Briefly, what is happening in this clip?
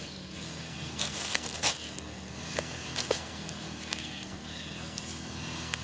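Kittens and a macaque eating fish: scattered small clicks and chewing noises over a steady outdoor background hum.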